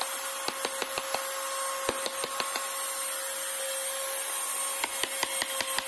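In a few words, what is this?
carving chisel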